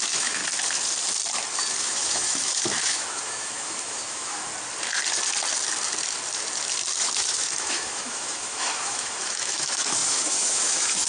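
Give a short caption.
Garden hose spray spattering and hissing onto a wet wooden deck, with irregular splashes as a Weimaraner jumps and snaps at the stream.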